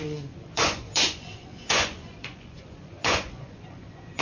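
Sledgehammer striking red-hot leaf-spring steel on an anvil during hand forging: six sharp metallic blows at uneven intervals, each with a short ring.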